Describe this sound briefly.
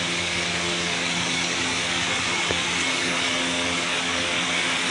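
A steady machine hum with a hiss over it, running evenly without change, like an engine or motor running at a constant speed.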